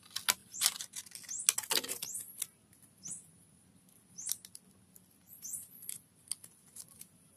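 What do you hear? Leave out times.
Thin clear plastic bottle pieces crinkling and being snipped with small scissors: scattered clicks and crackles.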